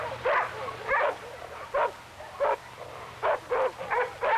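A dog barking repeatedly: about eight short, sharp barks spaced half a second to a second apart.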